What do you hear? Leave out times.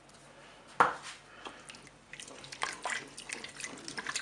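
Wooden spoon stirring a brothy mix of chicken, rice and peas in a Cookeo multicooker bowl, with liquid sloshing and the spoon clicking against the bowl.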